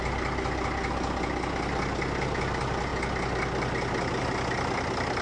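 Case tractor's big diesel engine idling steadily and evenly, a smooth-running engine that the owner takes for healthy, with good compression.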